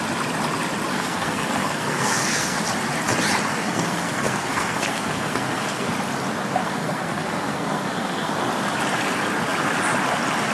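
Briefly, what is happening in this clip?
Creek water rushing steadily below, with a few light clicks scattered through.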